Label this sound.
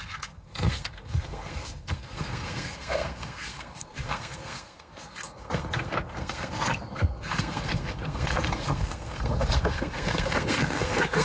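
handling noise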